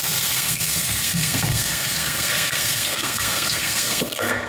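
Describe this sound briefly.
Kitchen tap running onto butter beans in a metal mesh strainer as they are rinsed by hand.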